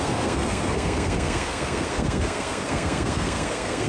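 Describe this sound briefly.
Wind buffeting the microphone: a steady rushing noise with irregular low gusts.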